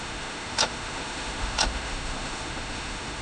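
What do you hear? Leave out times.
A wind-up alarm clock ticking.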